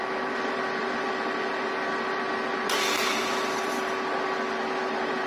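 TIG welding arc buzzing steadily as a steel hinge tube is welded to its strap, with a louder hiss for about a second just past the middle.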